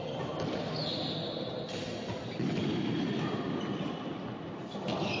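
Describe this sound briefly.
Badminton rally in an echoing sports hall.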